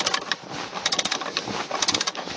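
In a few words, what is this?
ratchet wrench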